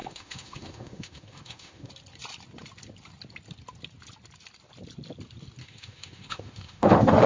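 Many small fish flicking and splashing in a fine-mesh net trap in shallow water: faint scattered ticks, drips and trickles. Near the end a much louder rushing noise cuts in suddenly.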